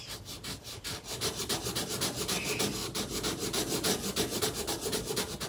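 Marker rubbing on paper in quick back-and-forth coloring strokes, about eight strokes a second, faint and steady.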